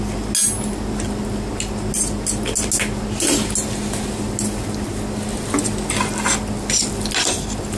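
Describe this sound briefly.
Metal fork and spoon clinking and scraping against a ceramic plate as rice is scooped up, in scattered irregular clicks.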